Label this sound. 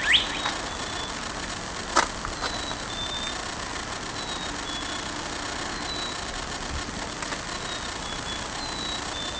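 bird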